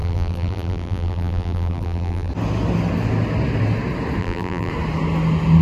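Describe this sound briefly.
Low, steady rumble of road traffic.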